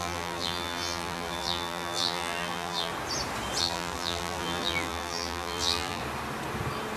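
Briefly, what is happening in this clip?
Small songbirds chirping in the background.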